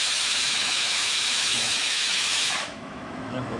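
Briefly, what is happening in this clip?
Oxy-fuel cutting torch cutting steel.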